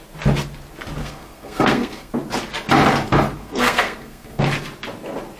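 A series of about a dozen irregular knocks and clatters, some of them dull and hollow.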